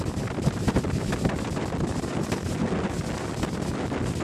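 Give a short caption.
Mercury four-stroke outboard motor running steadily at speed under load while towing a banana boat, mixed with wind buffeting the microphone and the rush of the wake.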